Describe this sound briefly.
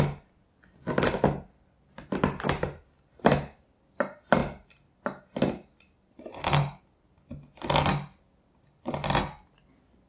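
A cardboard box of chocolate bars being opened, its flaps rustling and tearing in short bursts.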